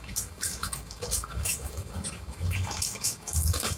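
Close-up chewing and biting into crispy fried fish: faint crunches and wet mouth clicks, coming thicker near the end.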